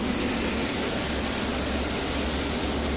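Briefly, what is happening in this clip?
5XZC-5DH black pepper cleaning machine running: a steady mechanical hum from its motors and vibrating screens, with a constant mid-pitched tone over a wash of noise.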